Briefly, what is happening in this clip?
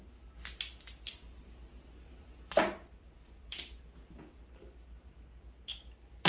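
Mahjong tiles clacking on a felt-covered table as players draw and discard.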